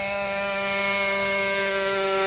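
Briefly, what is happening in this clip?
RC model airplane's O.S. .46 two-stroke glow engine and propeller running steadily in flight.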